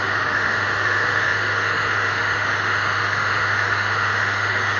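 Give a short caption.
Small aircraft engine and propeller running steadily in flight, heard from on board: an unchanging drone with no change in power.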